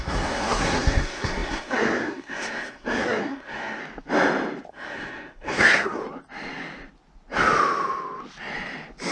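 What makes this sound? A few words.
breathing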